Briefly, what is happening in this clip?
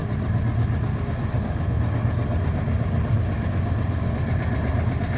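ALCo WDG-3A diesel locomotive approaching under power, its engine chugging with a deep beat that grows louder as it nears.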